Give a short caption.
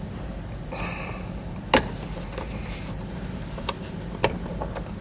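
Plastic trim cap on a truck's sun visor mount being pried off and handled: about five sharp plastic clicks and some rubbing, over a steady low hum.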